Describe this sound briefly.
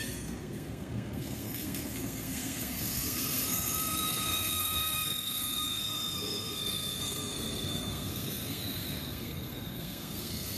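Freight train of double-stack intermodal well cars rolling past on a curve, its wheels squealing on the rails in thin high-pitched tones that come and go over a steady low rumble.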